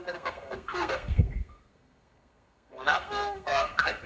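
A person's voice talking in two short stretches, with a pause of about a second in between.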